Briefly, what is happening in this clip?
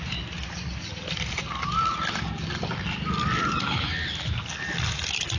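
Rhesus macaque troop feeding on scattered biscuits: scattered clicks and crunches of biscuit being handled and chewed, with a few short, high, level calls over a low rumble.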